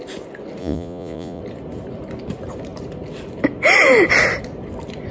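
A golden retriever licking peanut butter off her nose and lips: soft, wet lip-smacking and tongue clicks. About three and a half seconds in comes one short, louder vocal sound that falls in pitch.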